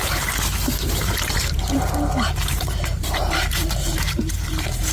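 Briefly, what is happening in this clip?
Hand stirring water in a metal wok and lifting out wet leaves while rinsing red weaver ants, their eggs and larvae: splashing, leaf rustles and small clicks against the pan, with several short mid-pitched sounds.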